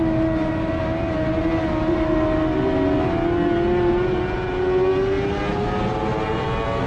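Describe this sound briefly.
Dirt-track race car engine running hard, heard from inside the cockpit.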